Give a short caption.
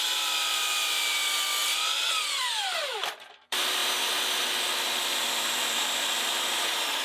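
A sliding miter saw motor spins up to a steady high whine while trimming a deck board.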